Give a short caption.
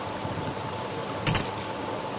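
Metal tool clinking and rattling as a 13 mm box spanner works the flange bolts off a Bajaj auto rickshaw two-stroke engine's gear case.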